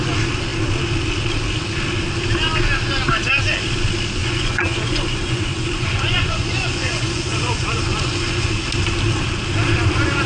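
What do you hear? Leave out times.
Mountain bike riding along a dirt trail: steady rolling noise of tyres and bike.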